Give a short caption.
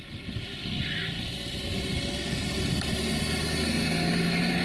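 Diesel engine of an approaching LDE2100 (060-DA) diesel-electric freight locomotive running at low speed.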